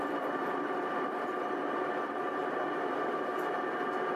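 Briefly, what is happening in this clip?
Karosa B931E city bus running at a steady pace, its engine and drivetrain giving a steady whine made of several held tones over a constant rumble.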